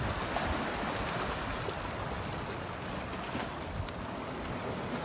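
Sea surf washing steadily over shoreline rocks, with wind on the microphone.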